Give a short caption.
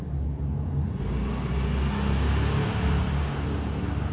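Steady low background rumble.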